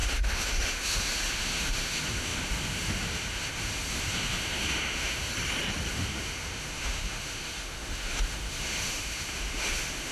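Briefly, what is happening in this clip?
Seawater sloshing and splashing against a surfboard and the action camera on it while paddling and riding small waves, with wind buffeting the microphone.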